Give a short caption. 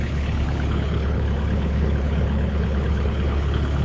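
Bobcat 331G mini excavator's diesel engine idling steadily.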